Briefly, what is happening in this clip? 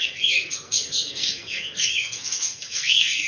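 Nestling parrot chicks chirping and begging.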